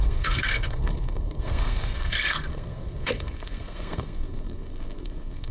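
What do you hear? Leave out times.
Clinks and scrapes of metal around a cast-iron Dutch oven hung over a campfire, with fire crackle and a low rumble.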